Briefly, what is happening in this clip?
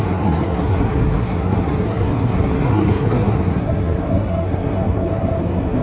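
Steady drone of a vehicle driving along a highway, heard from inside.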